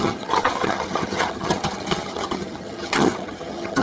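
Plastic lure packaging and a cardboard box being handled: irregular rustling and light clicks, with a sharper click about three seconds in.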